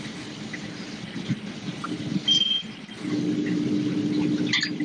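A steady engine hum, as of a motor vehicle running, growing louder about three seconds in, with a few light clinks near the end.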